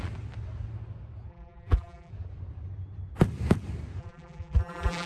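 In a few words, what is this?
fireworks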